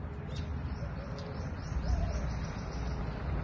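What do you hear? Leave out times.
Birds calling outdoors.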